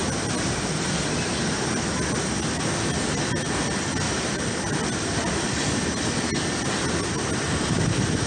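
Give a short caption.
Intermodal freight train's container wagons rolling past, a steady rumble of wheels on rail.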